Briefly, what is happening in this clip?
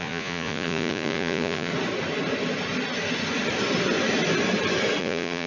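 PKP Intercity passenger coaches rolling past along the track, a steady running noise of steel wheels on the rails.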